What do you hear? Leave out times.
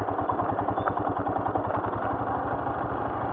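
Royal Enfield Himalayan's single-cylinder engine running with a steady, even beat as the loaded bike creeps slowly down a steep descent.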